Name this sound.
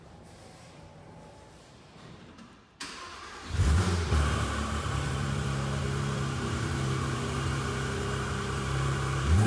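car engine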